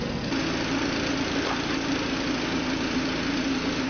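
A small petrol engine running steadily at a constant speed, which cuts out near the end.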